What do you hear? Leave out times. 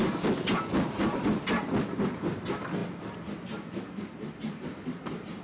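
GWR Small Prairie 2-6-2 tank engine No. 5542 working a train.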